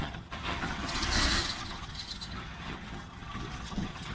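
Dry pasta being poured into a pot of sauce, a brief rattling hiss that peaks about a second in, over a steady low hum.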